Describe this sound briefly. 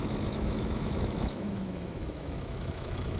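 Volvo six-cylinder turbo diesel truck engine running with the hood open.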